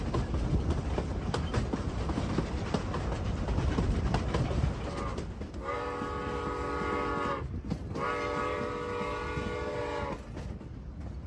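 Rumble and clickety-clack of a narrow-gauge steam train's wheels on the rails, heard from a car in the train. About five and a half seconds in, the steam locomotive's whistle sounds two long blasts of about two seconds each, with a short gap between them.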